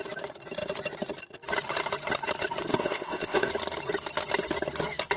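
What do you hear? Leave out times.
Metal wire whisk stirring water and hard candies in a glass bowl, its wires rattling and clinking against the glass in a steady run to dissolve the candy.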